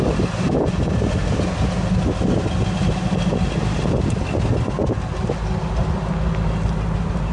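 Ford 460 gas V8 idling steadily. Wind buffets the microphone in uneven gusts through the first two-thirds or so.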